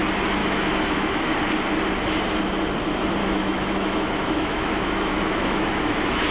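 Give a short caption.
Corn ring snack pellet extrusion line machinery running: a loud, steady mechanical din with a constant low hum.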